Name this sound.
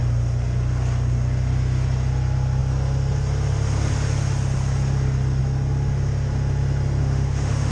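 UTV engine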